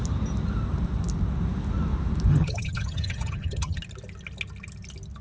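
A loud low rush as a dockside water tap is turned on for the flush, then, from about two and a half seconds in, fresh flushing water dripping and trickling out of an open port on a Volvo Penta D1-30 marine diesel's block in many quick small drips and splashes.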